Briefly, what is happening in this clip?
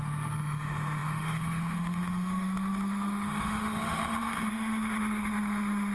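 Honda CBR1000RR inline-four sportbike engine under hard riding on track, its pitch rising and falling in long slow sweeps as the rider goes on and off the throttle.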